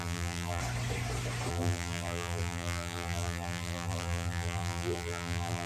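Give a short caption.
Aquarium filter running: steady trickling and splashing water over a low, steady hum.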